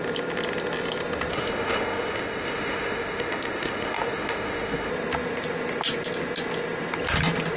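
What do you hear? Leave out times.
Flat-head screwdriver prying at the seam of a plastic laptop battery case, giving scattered sharp clicks of plastic and metal.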